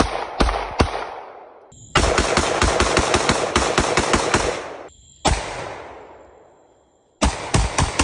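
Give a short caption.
Pistol gunshots, each with a short echo.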